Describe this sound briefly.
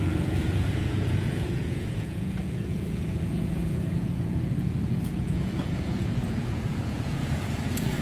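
Steady low rumble of road traffic, motor vehicles running and passing.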